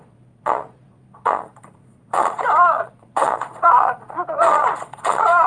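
Three short bangs on a door, about three-quarters of a second apart, then a loud, drawn-out voice rising and falling in pitch.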